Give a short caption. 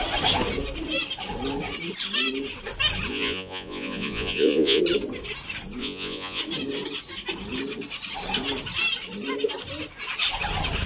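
Small aviary birds calling continuously: high chirping and twittering from zebra finches over a run of repeated low cooing notes.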